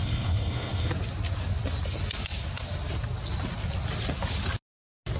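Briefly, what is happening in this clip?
Forest insects droning steadily at a high pitch, over a constant low hum.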